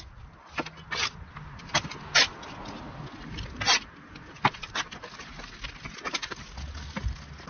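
Garden hand tools scraping and rustling in irregular short strokes, about one or two a second.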